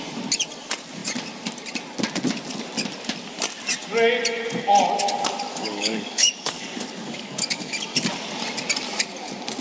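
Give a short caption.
Badminton rally: rackets striking the shuttlecock as a string of sharp cracks, with players' shoes squeaking on the court mat.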